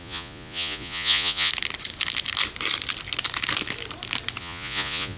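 Plastic wrapper of a 2016 Topps Stadium Club baseball card hanger pack being torn open and crinkled by hand: a dense crackle from about half a second in until near the end, loudest around the middle, after a light knock at the start.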